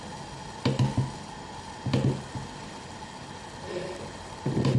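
Toshiba HDWJ110 2.5-inch 5,400 RPM laptop hard drive seeking: three short bursts of clicks with a low buzz from the head actuator, about a second in, about two seconds in and near the end, over a faint steady tone.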